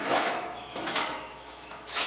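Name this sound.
hammer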